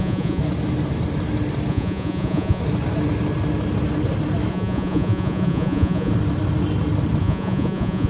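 An engine idling steadily, a constant low rumble with a held hum.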